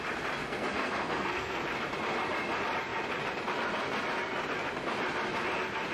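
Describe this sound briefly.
Empty coal hopper cars of a long Norfolk Southern freight train rolling past, a steady noise of steel wheels on rail with faint clicks.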